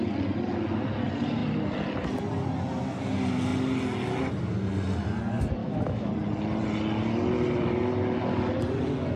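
Several figure-8 race cars running around a dirt track, their engines revving up and down with overlapping, rising and falling pitches.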